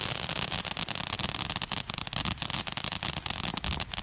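Ground fountain firework spraying sparks with a steady hiss and dense crackling, then a couple of sharp pops near the end.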